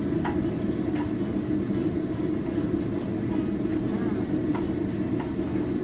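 Steady rumbling sizzle of food frying in a pan, with a few light taps of a utensil, about half a second, a second, and near five seconds in.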